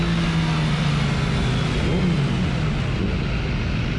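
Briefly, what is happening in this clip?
Motorcycle under way, its engine note rising and falling a few times as the rider works the throttle, over a steady rush of wind noise.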